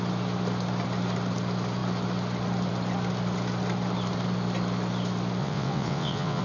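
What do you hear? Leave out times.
Steady patter of light rain falling, with scattered small drip ticks and a steady low hum underneath.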